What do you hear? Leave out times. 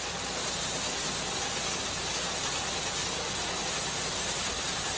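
Small portable rice thresher running steadily, its drum threshing the bundles of rice stalks held against it.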